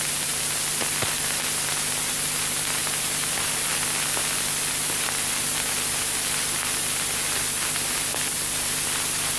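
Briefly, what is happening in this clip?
Steady hiss and low hum of an old film soundtrack, with a few faint scattered clicks.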